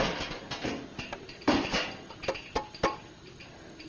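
Sheet-metal clatter and rattling as a small garden tractor's hood and engine cover are lifted and handled: two noisy clattering bursts, then a few sharp clinks.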